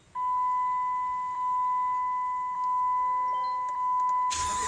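The dashboard warning chime sounds as a steady high tone, re-sounding about every second once the ignition is switched on. About four and a half seconds in, the 2008 Dodge Ram's 5.7-litre V8 fires up suddenly on its newly fitted starter and runs, while the chime carries on over it. This is the first start after the starter replacement.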